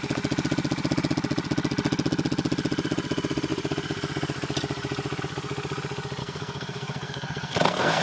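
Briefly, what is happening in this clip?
Xtreme 125cc pit bike's single-cylinder four-stroke engine on its stock exhaust, idling steadily.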